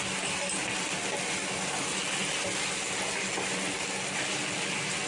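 Marinated chicken leg pieces sizzling faintly in a grill pan over a low flame, with a few light clicks scattered through.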